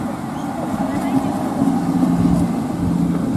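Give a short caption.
Outdoor ambience.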